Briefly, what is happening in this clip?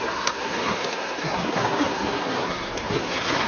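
Small sea waves washing over shoreline rocks.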